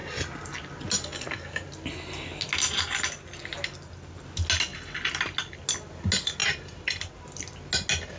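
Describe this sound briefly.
Babylon sea snail shells clicking and clinking against a glass dish and against each other as they are handled in thick chili sauce, with wet sucking and smacking as the meat is sucked from the shells.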